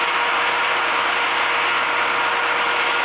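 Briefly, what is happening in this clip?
Standing steam locomotive C57 180 blowing off steam.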